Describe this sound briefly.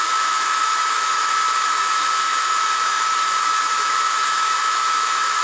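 Atomstack X20 Pro diode laser engraver running while it etches stainless steel: a steady, loud high whine over an even hiss of rushing air, unchanging throughout.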